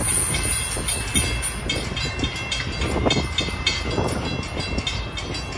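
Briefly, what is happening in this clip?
Passenger train pulling away down the track: a steady low rumble of wheels on rail, with faint high-pitched tones above it.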